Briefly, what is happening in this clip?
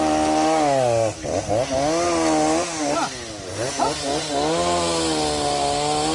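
Two-stroke chainsaw running at idle.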